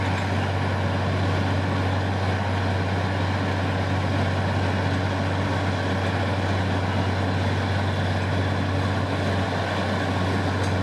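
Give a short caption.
Truck-mounted borewell drilling rig running steadily while it drills, a deep drone with a rushing hiss as rock cuttings are blown up out of the borehole around the drill pipe.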